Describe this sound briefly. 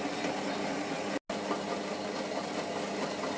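Small bandsaw running steadily with its blade cutting a slot into a thick block, a constant motor hum under the rasp of the cut.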